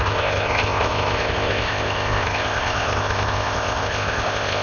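Engine of a Toro Grandstand stand-on mower running steadily at low speed, an even rapid pulse with no change in pitch.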